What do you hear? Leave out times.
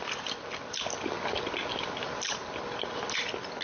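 Close-miked chewing of sauced boneless chicken feet: irregular wet, sticky smacks and clicks of a mouthful being chewed.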